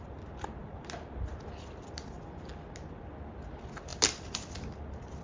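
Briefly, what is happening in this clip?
Paper and cardboard packaging of an AirPods box being handled: light rustles, scrapes and soft clicks as the lid comes off, the charging case is lifted from its tray and its paper wrap is peeled away.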